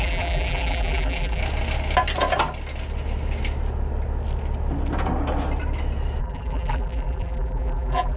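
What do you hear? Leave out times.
Heavy-duty rotator wrecker's diesel engine idling steadily, with a higher hiss that comes and goes and a few sharp clinks of chain and hooks being handled on the boom.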